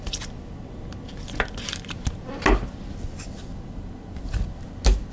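Trading cards being handled and flipped through: a few soft, scattered clicks and taps, the sharpest about two and a half seconds in.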